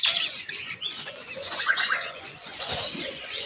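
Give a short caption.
Myna nestlings begging for food.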